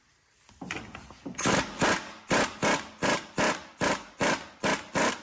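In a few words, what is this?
impact wrench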